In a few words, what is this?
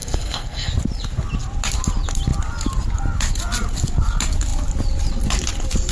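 rooster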